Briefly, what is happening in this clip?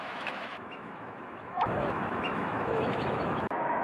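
Outdoor pond-side ambience: a steady hiss with faint, scattered bird chirps.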